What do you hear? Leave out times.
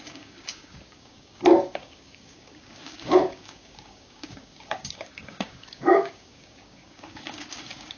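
A Great Pyrenees puppy eating dry kibble from a stainless steel bowl in a stand.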